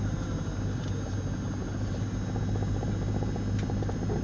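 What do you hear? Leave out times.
Cessna 172's piston engine and propeller heard from inside the cockpit, running at low power during the landing rollout: a steady low drone with a constant hum that eases slightly over the stretch.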